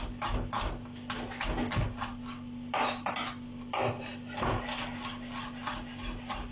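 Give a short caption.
Chef's knife chopping garlic cloves finely on a plastic cutting board.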